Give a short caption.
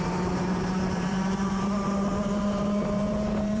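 Racing kart engine heard from on board at race pace.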